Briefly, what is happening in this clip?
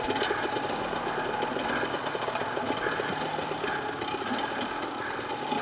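Dirt bike engines running at low speed, with repeated short blips of the throttle that rise and fall in pitch.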